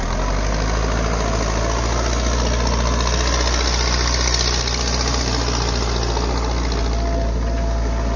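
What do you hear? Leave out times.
Manitou Terex TLB-740S backhoe loader's four-cylinder turbocharged Kirloskar diesel engine running while the machine works its loader arm and backhoe.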